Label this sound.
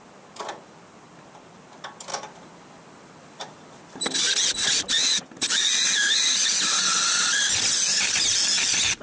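metal squeal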